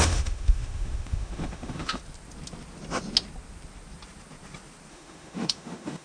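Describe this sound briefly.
Handling noise from a hand-held camera: scattered small clicks and knocks.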